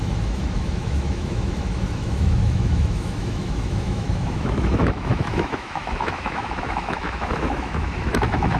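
Road noise heard inside a car moving at highway speed: a steady low rumble of tyres and engine with a hiss above it. The rumble thins out about five and a half seconds in, leaving a lighter hiss.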